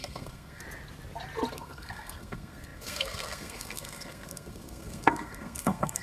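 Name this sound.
pouring water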